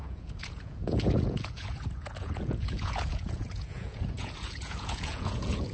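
Seawater sloshing and splashing around someone wading through the shallows, with wind rumbling on the microphone. It is louder about half a second in and again near the end.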